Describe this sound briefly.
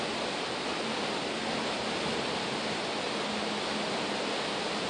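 Muddy floodwater rushing and churning in standing waves around a concrete bridge pier: a loud, steady wash of turbulent water noise.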